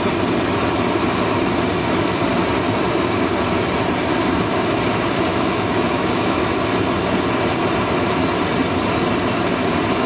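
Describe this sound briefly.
Propane torch burner roaring steadily at full flame.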